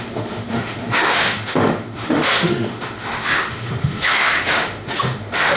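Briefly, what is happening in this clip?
Styrofoam boxes being handled: a series of short rubbing and scraping noises, about six.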